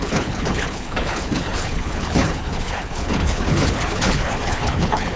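Studio building and furniture shaking in the 2008 Wenchuan earthquake: continuous rattling with irregular knocks over a low rumble.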